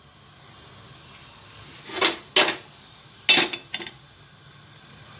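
Metal pressure cooker clanking against the gas stove's burner grate as it is set down: a handful of sharp knocks between about one and a half and three and a half seconds in, over a low steady hum.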